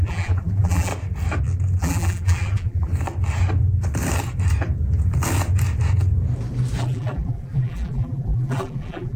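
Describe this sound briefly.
Knife chopping green onions on a wooden cutting board.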